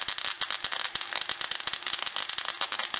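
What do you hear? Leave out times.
Electric arc welding on steel.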